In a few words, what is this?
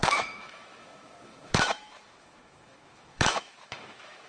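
pistol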